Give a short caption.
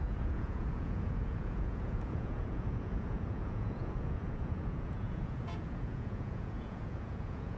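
Airbus A330's jet engines at takeoff thrust during the takeoff roll on a wet runway.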